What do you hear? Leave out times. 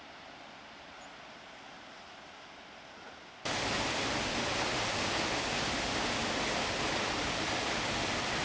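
Waterfall pouring down rock into a pool.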